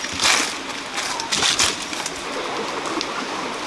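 Dry leaves and brush rustling and scuffing underfoot as people clamber barefoot over rocks. There are a few short scrapes, the strongest about half a second and nearly one and a half seconds in.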